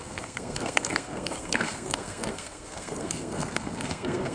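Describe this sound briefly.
Hurried footsteps through tall dry grass and weeds, with the stems swishing and crackling against the legs in an uneven stream of rustles and snaps.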